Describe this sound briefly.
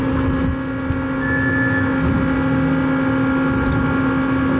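Hitachi Seiki Hitec-Turn 20S II CNC lathe running its spindle, a steady motor hum and whine.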